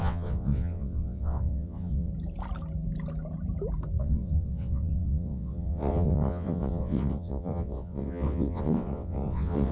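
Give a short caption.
Water lapping and gurgling around a kayak, with a faint steady hum underneath.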